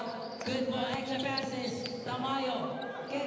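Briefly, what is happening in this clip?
Basketball bouncing on the court during live play, mixed with a crowd's voices and shouts in a large, echoing gymnasium.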